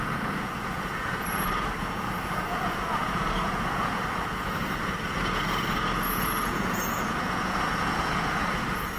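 Go-kart engine running on the race track. There is one short sharp knock about one and a half seconds in, and the sound grows louder for about a second around five and a half seconds in.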